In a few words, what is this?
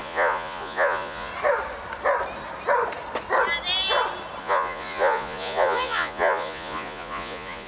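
puppy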